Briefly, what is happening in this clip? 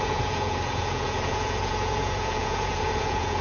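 1993 Saab 900 Turbo's engine idling steadily, heard from under the car.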